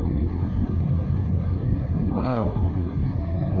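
Motorboat under way: a steady low engine drone, with wind rumbling on the microphone.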